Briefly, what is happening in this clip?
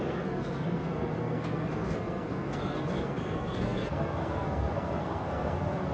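Tour coach driving on a highway, heard from inside the cabin: a steady low engine and road rumble.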